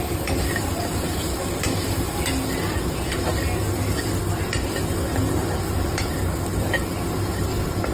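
Prawns coated in chilli powder sizzling in oil in a nonstick kadai while a steel spatula stirs them. Sharp, irregular clicks of the spatula against the pan sound over a steady hiss.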